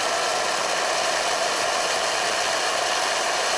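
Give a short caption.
The GR-5, a homemade twin-spool turboshaft gas turbine built around a turbocharger, is running with its propeller spinning: a loud, steady rush of air with a jet-like whine.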